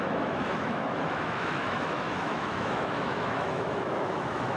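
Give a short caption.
Jet engines of a wide-body airliner climbing out after takeoff: a steady, loud roar.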